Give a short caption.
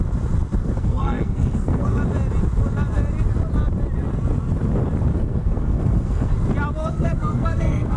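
A Yamaha motorcycle being ridden: a steady rush of wind buffeting the microphone over the running engine and road noise.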